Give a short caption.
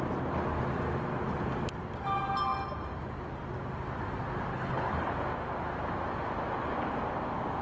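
Approaching diesel freight locomotive running steadily while its horn sounds four blasts in the grade-crossing pattern, long, long, short, long, the last one the longest.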